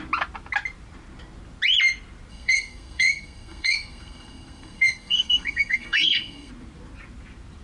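Pennant's parakeet (crimson rosella, orange colour form) singing a series of clear whistles. A few short notes come in the first second, then a loud rising whistle, then three evenly spaced short whistles about half a second apart, then a quick run of about six short notes, and a final loud rising whistle.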